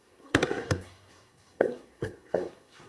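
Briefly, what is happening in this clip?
Plastic mixing bowl knocked against the rim of another plastic bowl to tap out flour: about nine sharp knocks, spaced unevenly, some in quick pairs.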